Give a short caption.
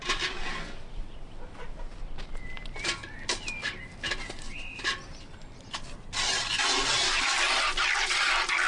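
Milk being hand-squirted from a cow's teats in short, sharp jets.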